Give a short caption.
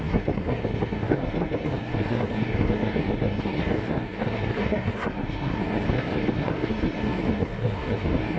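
Rajdhani Express passenger train running at speed, heard from an open coach door or window: a loud, steady rush of wind mixed with the rumble of wheels on the rails.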